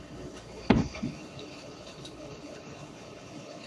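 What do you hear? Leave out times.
A few dull thumps over low background noise.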